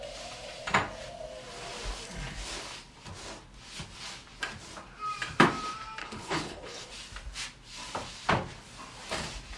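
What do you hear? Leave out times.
Long-handled oven tools knocking and scraping against the hearth and door frame of a brick wood-fired bread oven.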